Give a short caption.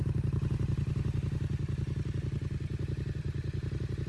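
Yamaha XSR700's 689 cc parallel-twin engine running through an aftermarket Arrow exhaust, idling with a steady pulsing beat.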